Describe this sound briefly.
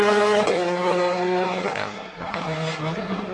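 Racing car engines at close range as several cars pass in turn, each engine note climbing as it accelerates up through the gears and dropping in steps on downshifts under braking.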